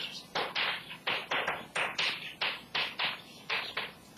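Chalk writing on a blackboard: a quick run of sharp taps and short scrapes, about three or four a second, as each letter is stroked. A louder tap comes near the end.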